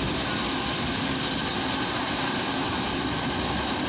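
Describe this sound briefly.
Fiat ALn668 diesel railcar running at speed, its diesel engines working under load over steady wheel and rail noise, heard from on board.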